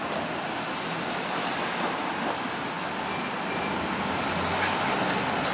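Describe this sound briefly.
Road traffic passing over a railroad grade crossing, a steady noise slowly growing louder.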